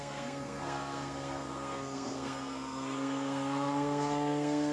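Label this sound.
model airplane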